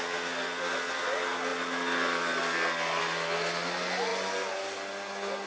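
A motor vehicle's engine running steadily as it passes, a hum that holds one pitch for about five seconds and then fades.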